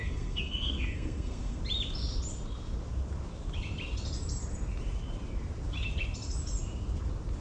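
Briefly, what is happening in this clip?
Several songbirds singing and calling, short high chirps and trills one after another, over a steady low rumble.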